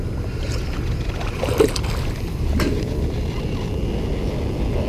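Steady low rumble of wind on the microphone, with a small bass splashing at the surface as it is reeled in. Two short sharp sounds come about two and three seconds in.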